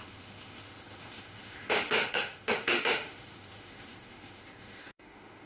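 Kitchen clatter: about six sharp knocks in quick succession, around one and a half seconds in, over a faint steady hiss.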